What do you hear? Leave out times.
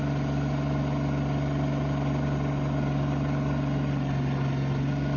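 Kubota BX25D sub-compact tractor's three-cylinder diesel engine running steadily at a constant speed while the backhoe is worked.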